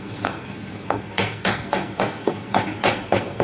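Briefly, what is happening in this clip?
Wire whisk beating a creamy mixture in a glass bowl.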